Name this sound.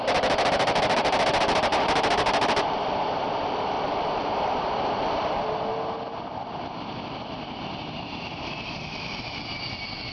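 jet engine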